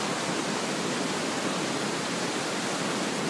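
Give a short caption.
Mountain stream rushing over boulders in small white-water cascades.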